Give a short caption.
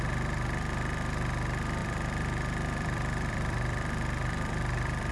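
Honda EU3000i inverter generator running at a steady speed, its engine freshly rebuilt with a honed cylinder and new rings after losing compression.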